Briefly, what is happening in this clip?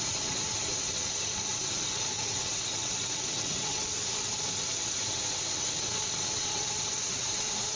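Bandsaw mill blade cutting through a snow-covered walnut log: a steady, loud hiss with a faint hum beneath.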